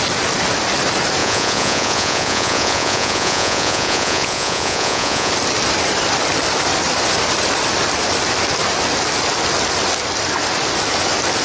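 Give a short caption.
Heavy rain pouring down and splashing onto wet rock and pooled water, a steady dense hiss of drops.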